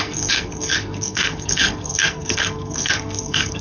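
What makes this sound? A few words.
pepper grinder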